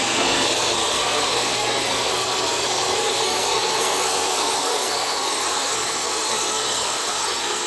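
DeWalt jobsite table saw running steadily at full speed.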